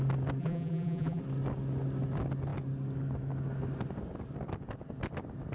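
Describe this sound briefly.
1989 Hurricane deck boat underway.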